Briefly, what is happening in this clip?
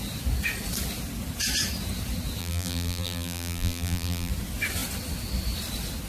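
A cat hunting a mouse under a mesh net spread over drying bean pods: about five short, sharp high-pitched squeaks or rustles, scattered irregularly, over a low rumble.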